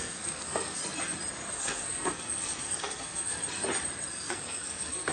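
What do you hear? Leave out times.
Packaging-line machinery running.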